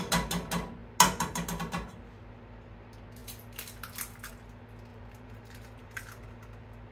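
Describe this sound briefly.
Eggs being cracked one after another on the rim of a pot.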